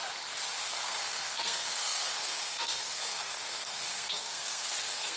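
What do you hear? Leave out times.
Slices of black bolete mushroom frying in lard in a steel wok, stirred with a metal spatula. A few knocks and clatters come first.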